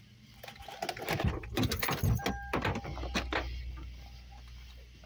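Clicks, rattles and a jangle of keys inside a parked car as a car door is opened, bunched between about a half and three and a half seconds in and loudest around the middle, with a short steady beep partway through.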